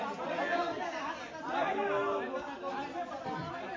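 Overlapping chatter of a group of men talking over one another.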